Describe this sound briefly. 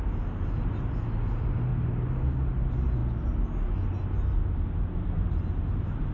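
Steady road and tyre noise with a low engine hum, heard from inside a car's cabin while driving on a highway.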